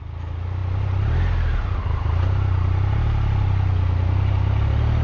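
Triumph Tiger 1200's three-cylinder engine running steadily as the motorcycle rides along, fading in over the first second.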